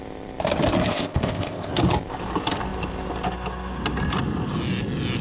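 Steady low rumble and hiss of an underwater ambience, with a cluster of sharp clicks and knocks between about a half and two seconds in.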